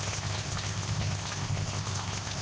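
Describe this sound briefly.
Steady rain falling, an even unbroken hiss.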